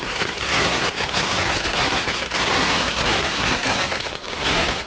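Boots crunching and shuffling through dry fallen leaves, a dense continuous crackle.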